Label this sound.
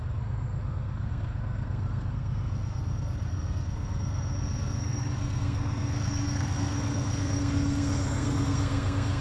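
freight train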